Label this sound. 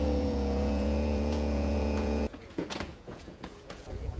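rally car engine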